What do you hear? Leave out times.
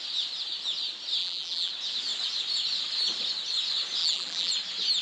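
A large flock of day-old chicks peeping all at once: a dense, steady, high-pitched chorus of short falling cheeps.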